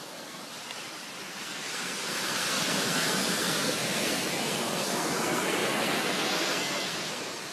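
Ocean surf: a wave breaks and washes up the sand. The rush swells about one and a half seconds in, holds loudest for several seconds, then fades away near the end.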